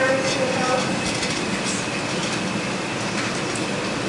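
Steady low background rumble of a large room's air and equipment noise, with a faint voice trailing off in the first second.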